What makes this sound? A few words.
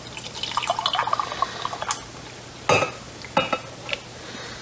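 coffee pouring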